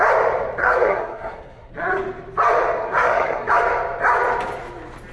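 German Shepherd barking repeatedly at a protection helper holding a bite sleeve, about two barks a second, growing fainter near the end.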